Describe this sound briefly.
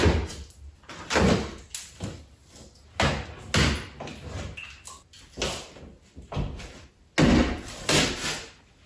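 Drywall being broken and pulled off wall studs by hand: irregular cracks, knocks and crumbling as pieces snap off and drop.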